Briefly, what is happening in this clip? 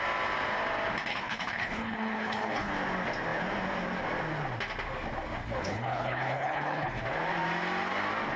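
Lancia Delta rally car's turbocharged engine at full race pace, heard from inside the cabin. Revs climb and fall with repeated gear changes.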